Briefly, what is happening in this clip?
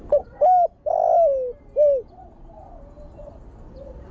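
Male spotted dove cooing its call to draw a female.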